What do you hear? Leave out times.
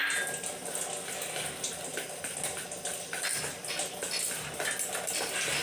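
A spoon stirring thick besan (gram-flour) batter in a stainless-steel pot, with soft scraping and light clinks against the metal.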